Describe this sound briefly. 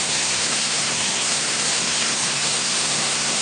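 Heavy rain and a torrent of muddy runoff water rushing down a narrow earthen channel, a loud, steady rushing noise.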